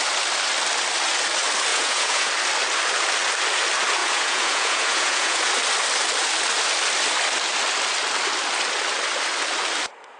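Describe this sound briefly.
A small mountain creek cascading over rocks.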